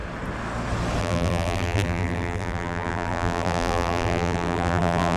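Steady low rumble of a motor vehicle engine under a noisy hiss.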